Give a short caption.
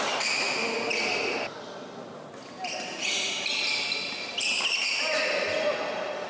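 Doubles badminton rallies in a large hall: rackets hitting the shuttlecock with sharp strikes, shoes squeaking high on the court mat, and players' shouts between points.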